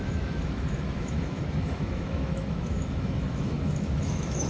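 Street ambience on a busy city avenue: a steady low rumble of passing traffic.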